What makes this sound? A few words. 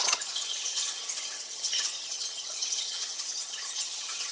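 zoom motor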